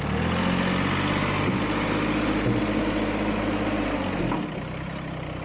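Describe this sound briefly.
Compact diesel tractor engine running steadily.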